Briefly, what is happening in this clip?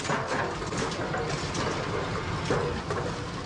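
A Brunswick bowling pinsetter running through a cycle: a steady mechanical clatter of gearbox, linkages and pins, with many knocks and clicks throughout. It is a test cycle after adjusting the gearbox stop collar (dashpot), to check that the reset lever's pin clears the collar's lip.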